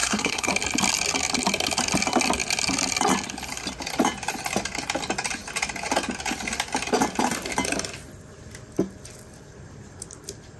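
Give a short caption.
Hand-cranked metal meat grinder being turned, grinding raw meat, with many small clicks and knocks from the crank and feed.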